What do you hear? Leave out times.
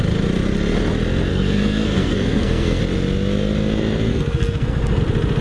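Motorcycle engine running while riding along the freeway shoulder, its pitch rising and falling several times as the throttle and speed change, over a steady rush of wind and road noise.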